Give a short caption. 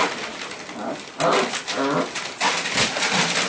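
Five-week-old Boerboel puppies whining and squeaking in short, high-pitched calls.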